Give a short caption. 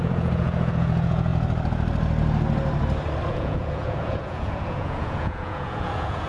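A truck driving past on the road.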